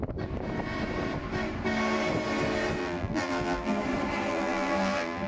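Truck-mounted air train horn blasting loudly, several notes sounding together. The pitch changes from one blast to the next, with a brief break about three seconds in. Wind rumbles on the microphone.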